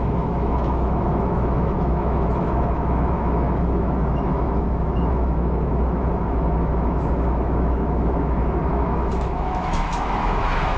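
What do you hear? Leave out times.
Steady rumble of an ETS electric train running at speed, heard from inside the carriage.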